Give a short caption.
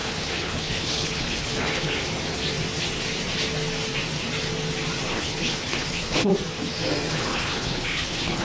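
A steady rushing hiss runs throughout, with soft rustling and handling of cloth as costume dresses are sorted and hand-sewn.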